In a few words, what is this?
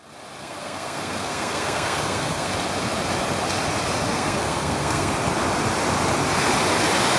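ocean surf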